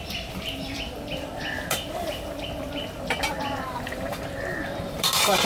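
Small birds chirping faintly over and over. A single sharp click comes about two seconds in, and a clatter of an aluminium pot and lid comes near the end.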